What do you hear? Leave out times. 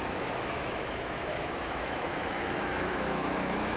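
Several Sodi RT8 rental karts' four-stroke engines running as they lap the track, their pitch rising and falling as they accelerate and pass, over a steady hiss.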